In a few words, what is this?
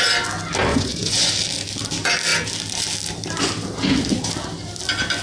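spatula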